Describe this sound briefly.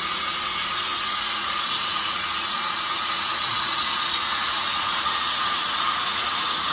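Coir fibre baler's hydraulic power unit running steadily: a constant motor whine over a high hiss.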